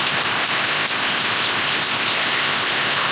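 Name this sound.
rain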